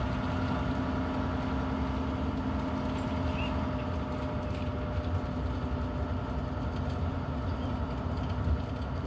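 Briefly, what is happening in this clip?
Leyland Atlantean double-deck bus heard from inside the passenger saloon on the move.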